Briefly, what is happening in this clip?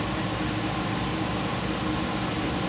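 Steady running noise heard from inside a diesel limited-express train travelling along the line: an even drone of engine and rolling noise.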